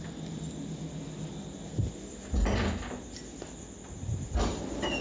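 Dull knocks from handling around a plastic foot spa tub: a light click about two seconds in, then two louder low thumps, over a faint steady hum.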